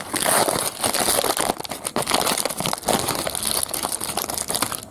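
Foil trading-card pack wrapper crinkling and tearing as it is ripped open and the cards are pulled out, a dense crackle of small clicks throughout.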